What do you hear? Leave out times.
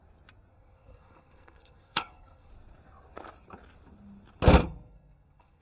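Rear engine hood of a Bobcat E17 mini excavator being lowered and slammed shut.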